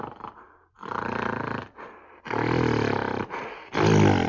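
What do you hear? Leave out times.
Gorilla calling: a quick run of short calls.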